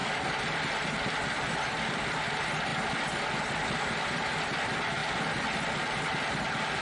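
Sawmill running steadily while sawing a large hardwood log, a continuous loud machine drone with no breaks.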